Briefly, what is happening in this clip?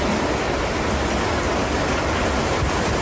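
Hurricane rain and wind: a steady rush of heavy rain with gusting wind.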